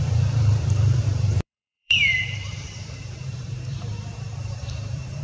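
A mother cat purring while her newborn kittens nurse: a steady, low, pulsing rumble. The sound cuts out for about half a second near two seconds in. It comes back with a brief high tone falling in pitch, and after that the purring runs on more quietly.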